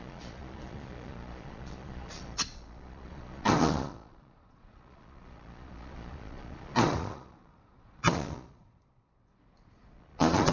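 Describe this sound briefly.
About eleven pistol-calibre gunshots from a Glock 31 (.357 SIG) fired from a Micro Conversion Kit carbine chassis.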